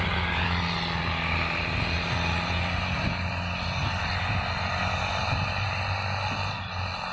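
Belarus 510 tractor's diesel engine running at a steady speed: a deep, even drone with a brief rising whine near the start.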